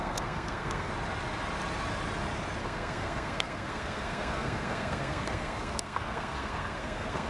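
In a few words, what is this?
road traffic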